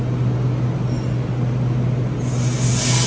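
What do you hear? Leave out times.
Double-deck electric passenger train starting to pull out of an underground station, its motors and equipment giving a steady low hum.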